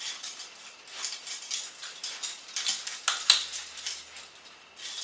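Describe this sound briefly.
Vintage steel prisoner shackles (handcuffs, connecting chain and leg irons) jangling and clinking irregularly as the wearer moves, with a few sharper clinks of metal on metal.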